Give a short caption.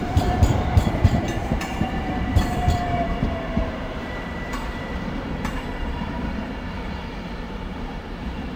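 Virgin Trains Class 390 Pendolino electric multiple unit running slowly past over the station pointwork.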